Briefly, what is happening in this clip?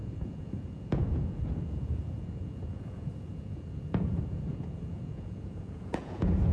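Aerial firework shells bursting.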